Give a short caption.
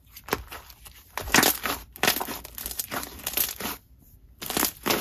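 Glossy clear slime with a little clay mixed in, squeezed and kneaded by hand, giving rapid runs of sharp bubble pops and clicks with a few short pauses.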